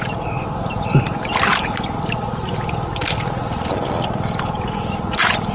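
Water and mud sloshing as hands grope through a shallow muddy pool, with a handful of short splashes a second or two apart.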